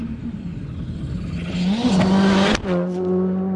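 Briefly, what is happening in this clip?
Rally car engines at full throttle, revving high with quick gear changes that step the pitch up and down.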